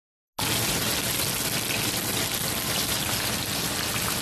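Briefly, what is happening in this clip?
Chicken pieces sizzling in hot oil in a frying pan.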